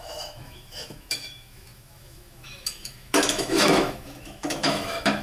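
A wooden spatula scraping and knocking thick cooked dough out of a metal pot into a steel container. There are a few light clinks first, then two louder bursts of scraping and clatter near the end.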